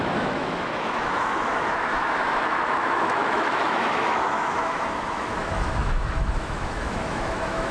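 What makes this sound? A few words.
jet engine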